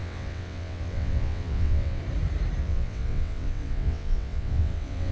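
Low, uneven rumble of a vehicle driving slowly, with its energy deep in the bass.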